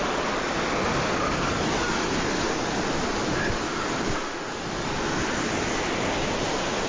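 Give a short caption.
Heavy surf breaking on a rocky shore.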